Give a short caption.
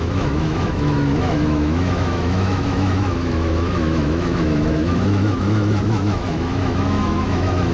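Side-by-side UTV engine running under load on an uphill dirt and rock trail.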